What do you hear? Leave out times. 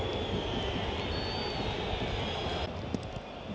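Steady noise of a stadium football crowd.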